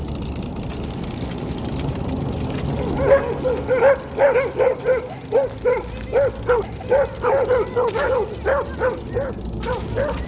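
A dog barking over and over, short sharp barks about three a second, starting about two and a half seconds in and thinning out near the end.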